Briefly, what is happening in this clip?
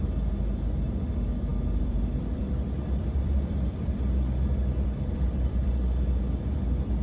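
Cabin noise inside an Embraer 190 on final approach, heard near its wing-mounted GE CF34 turbofans: a steady, loud low rumble of engines and rushing air, with a faint steady whine above it.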